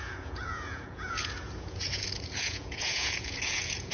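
A crow cawing three times in quick succession, each caw a short harsh falling note. From about two seconds in, dry fallen leaves crunch underfoot in loud irregular bursts, the loudest sound.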